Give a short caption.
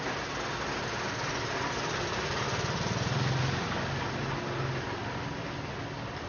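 Engines of trucks and cars idling in stationary traffic, heard from close beside the queued vehicles.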